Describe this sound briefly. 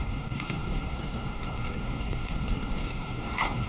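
A steady high-pitched insect chorus of the forest, trilling without pause.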